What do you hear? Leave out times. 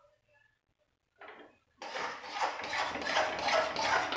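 Metal spoon scraping and knocking against a metal kadhai as thick singhara-flour halwa is stirred hard.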